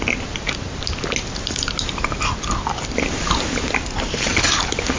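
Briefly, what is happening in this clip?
Chocolate candies being bitten and chewed, an irregular run of small crisp crunches and mouth clicks throughout.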